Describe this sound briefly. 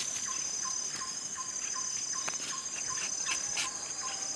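Tropical forest insects shrilling steadily at a high pitch.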